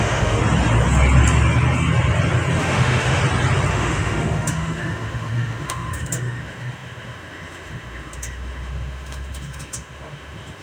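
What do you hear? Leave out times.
Background road-traffic noise.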